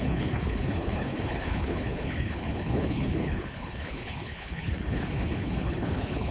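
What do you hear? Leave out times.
Florida East Coast Railway freight train's cars rolling past at close range: a steady rumble with the clatter of wheels over the rails.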